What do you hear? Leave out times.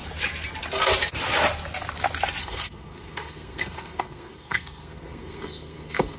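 Scattered rustling, scuffing and small clicks of green fodder being carried and dropped for buffaloes.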